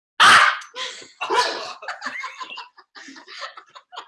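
A single loud cough-like burst about half a second in, made to cover the sound of Velcro being pulled open, followed by scattered laughter.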